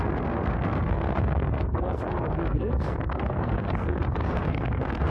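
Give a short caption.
Strong wind buffeting the camera's microphone, a loud, steady rumbling rush that covers everything else.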